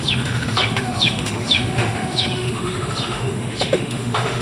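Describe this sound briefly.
A bird calling.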